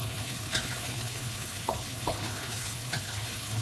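Tempeh pieces sizzling in oil in a wok while being stir-fried with a spatula, which knocks and scrapes against the pan a few times, over a steady low hum.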